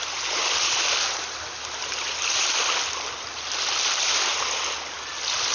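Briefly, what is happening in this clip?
Small waves washing on a shore.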